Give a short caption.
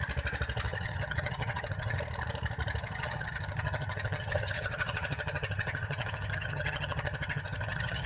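Single-cylinder 'dompeng' diesel engines on a sand-mining raft, driving the sand-suction pump and running loud and steady.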